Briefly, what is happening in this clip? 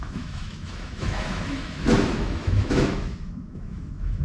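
Cardboard box holding a telescopic ladder being handled and slid into an aluminium ute canopy: a few soft knocks and scrapes.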